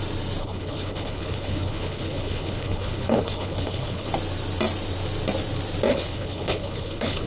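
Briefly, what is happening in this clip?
A steel spatula scraping and knocking against a pan as spinach, onion and grated coconut are stirred over the heat, with a steady sizzle of frying underneath.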